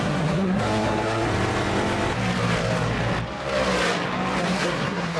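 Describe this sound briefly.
Dirt-track race cars' engines running loud as the cars race past on the oval, their pitch rising under acceleration and dropping as they pass or lift off, with several abrupt changes as one pass gives way to the next.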